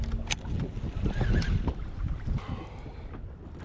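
Wind buffeting the microphone over choppy open water, with waves lapping at the boat and a few light clicks and knocks.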